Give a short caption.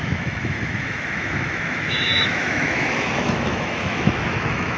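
Steady city road traffic, engines and tyres swelling as vehicles pass, with several short horn toots scattered through.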